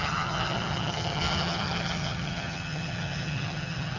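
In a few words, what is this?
jet aircraft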